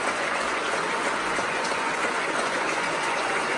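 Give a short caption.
Large concert-hall audience applauding steadily.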